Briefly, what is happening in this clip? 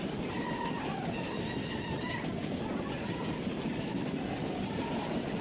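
Passenger train running, heard from an open coach doorway: a loud rumble and rattle of wheels on the track, echoing inside a tunnel.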